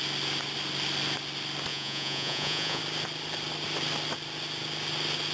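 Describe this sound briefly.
MasterCraft tow boat's inboard engine running steadily under way, with the rush of wake water and wind.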